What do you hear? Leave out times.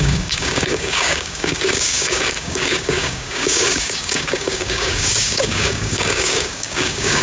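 Snow being chewed close to the microphone: irregular crisp crunches and crackles.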